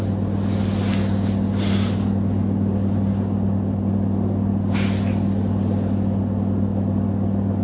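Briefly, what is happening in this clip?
Room tone: a steady low electrical hum with a faint high whine above it, and a few faint soft rustles or knocks.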